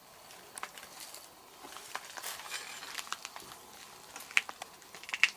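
Footsteps and rustling as a person climbs down over rock through dry grass and brush: scattered crunches, scrapes and sharp clicks, the loudest about four seconds in.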